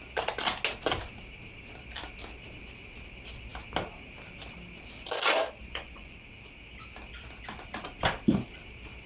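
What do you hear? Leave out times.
A metal spoon scooping moist potting mix from a basin and tipping it into a plastic pot: about a dozen short scrapes and rustles at irregular intervals, over a faint steady high hum.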